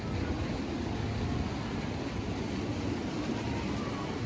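Hot tub jets churning the water: a steady, loud rush of bubbling water, heaviest in the low end.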